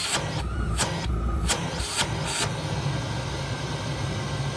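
Grundig VCC 9773 bagless canister vacuum cleaner running steadily at its maximum power setting, with several sharp clicks in the first three seconds. Right at the end its sound begins to drop as it is switched off.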